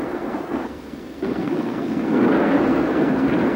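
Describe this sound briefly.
Two heavy explosions on an old newsreel soundtrack.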